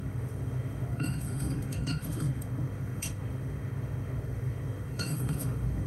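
Light clinks of kitchenware with a short ring, in a cluster about a second in and again a little after five seconds, with a single tick in between, over a faint steady low hum, while blueberries are picked up and placed on cupcake batter in a metal muffin tin.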